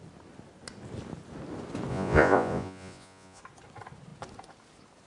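Gloved hands working the water pickup tube off its fitting on an outboard's lower unit: soft rustling and scraping that swells to a sharp knock about two and a half seconds in, with a few light clicks around it.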